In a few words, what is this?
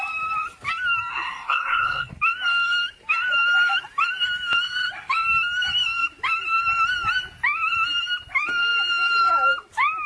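dog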